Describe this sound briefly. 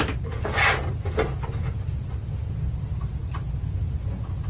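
Scattered clicks, taps and knocks of hands handling the keyboard cable and its connector inside a TRS-80 Model III's metal chassis while plugging it into the CPU board.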